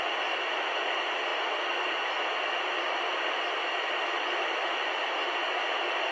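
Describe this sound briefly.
FM receiver static from a Yupiteru multi-band receiver on the ISS downlink frequency, 145.800 MHz.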